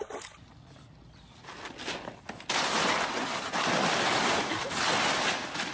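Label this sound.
dog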